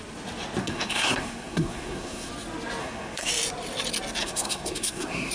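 Hands handling a smartphone's plastic mid-frame and display panel on a rubber work mat: soft rubbing and scraping with a few sharp light clicks and taps, the clearest a little past halfway and near the end.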